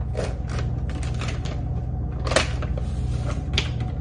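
Light handling sounds of kitchen utensils and a container as chocolate Keto Chow powder is added to a mixing bowl: soft rustling and small clicks, with two sharper taps about two and a half and nearly four seconds in, over a steady low hum.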